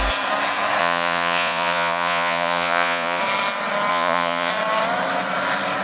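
A pack of historic touring and muscle race cars under race power, several engines heard at once with their pitches rising and falling through gear changes as they pass.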